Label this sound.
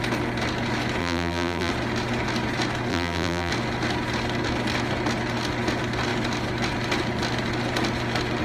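lathe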